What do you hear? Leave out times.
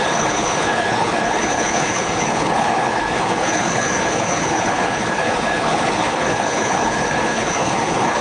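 Steady jet noise heard inside the cockpit of a KAI T-50 trainer in formation flight: the rush of the turbofan and airflow, with a thin high whine that wavers slightly in pitch.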